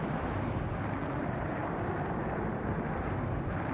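Jet engines of a Boeing YB-52 bomber prototype running with a steady rush of noise as the aircraft rolls away down the runway.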